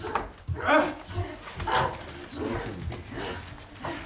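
A woman's voice in short, strained cries and gasps, coming in bursts, with no words.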